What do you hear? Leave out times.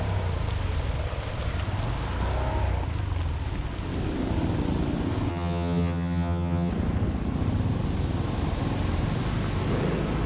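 Steady rush of wind on an action camera's microphone and tyres hissing through standing water while riding along a flooded, rain-soaked road.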